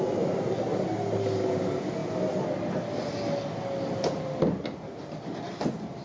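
Kintetsu 3200 series train's Mitsubishi GTO-VVVF traction inverter whining in several tones that slowly fall in pitch as the train brakes for a station, over wheel and rail noise. The whine stops about four and a half seconds in, amid a few sharp clacks, and the running noise drops slightly.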